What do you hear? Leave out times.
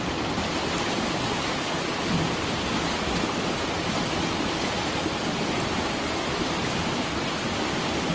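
River rapids running over rock ledges and through pools: a steady, unbroken rush of white water.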